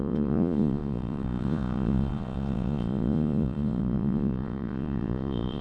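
Road traffic: a motor vehicle's engine running close by with a wavering hum, over a steady low rumble of wind and road noise on the microphone.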